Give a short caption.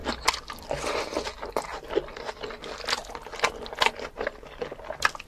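Close-miked eating sounds of spicy mutton curry and rice eaten by hand: chewing and lip smacking, with many irregular sharp wet mouth clicks.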